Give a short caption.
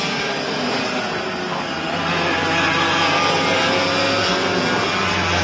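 Several ROK VLR 100cc two-stroke kart engines racing at high revs as a pack goes by, their pitch rising as they accelerate out of a corner.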